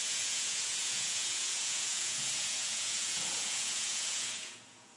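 A loud, steady hiss, like air or spray escaping, that cuts off fairly quickly near the end.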